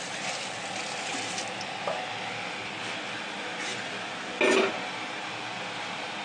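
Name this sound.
kitchenware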